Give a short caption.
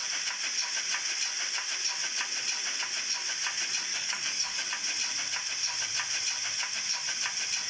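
Model steam locomotive running steadily on its track, heard from a camera riding on the train: a loud, even hiss with a fine fast rattle.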